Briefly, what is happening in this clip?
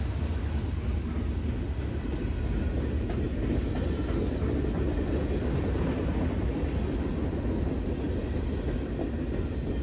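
Freight train cars rolling steadily past, a continuous heavy rumble with the wheels clicking over the rail joints.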